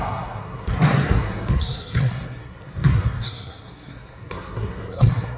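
Basketball bouncing on a hardwood gym floor, four or five uneven bounces that echo in the hall, mixed with short high squeaks of sneakers on the court.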